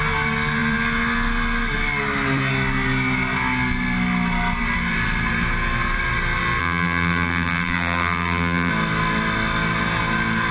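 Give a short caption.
The inline three-cylinder engine of a 2009 Triumph Daytona 675 running hard at track speed, mixed with the rush of wind.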